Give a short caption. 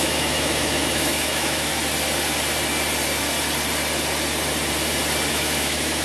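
Large sawmill band saw running steadily, with a constant low hum and machine noise, as timber is fed through the blade.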